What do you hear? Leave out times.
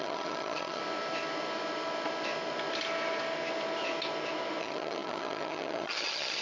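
Steady drone of a tugboat's machinery with a high whine, heard from inside the wheelhouse.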